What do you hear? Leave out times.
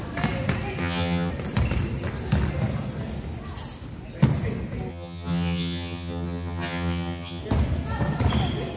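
Basketball being dribbled and bouncing on a wooden gym floor, with sharp repeated thuds, short high sneaker squeaks and indistinct voices calling.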